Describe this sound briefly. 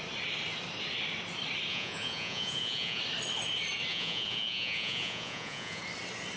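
Many birds chirping together in a dense, continuous chorus of short, high calls.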